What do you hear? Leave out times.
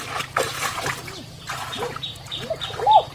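Water splashing in the shallows of a pumped-down pond. Short rising-and-falling calls follow.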